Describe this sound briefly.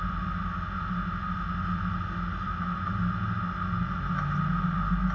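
Off-road race vehicle's engine idling steadily, heard from inside the cockpit over a constant high whine.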